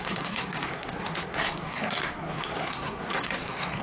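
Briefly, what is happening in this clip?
Brown paper pattern being bunched and crumpled by hand, crinkling in quick irregular crackles.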